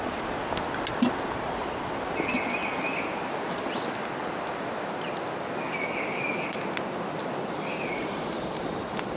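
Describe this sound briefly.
Woodland ambience: scattered sharp crackles and pops from a small wood campfire over a steady hiss.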